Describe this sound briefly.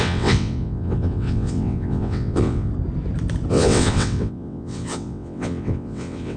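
Unpacking a cardboard box of ceramic bowls: cardboard flaps and dividers scraping, rustling and tearing, with sharp taps and knocks as the bowls are worked loose from the packing.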